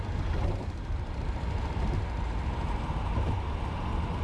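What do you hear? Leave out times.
Steady low rumble of a moving vehicle in motion, with even running noise and no distinct events.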